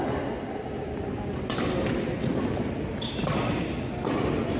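Badminton rackets striking a shuttlecock in a doubles rally: about four sharp smacks spread over a few seconds, two of them in quick succession in the middle.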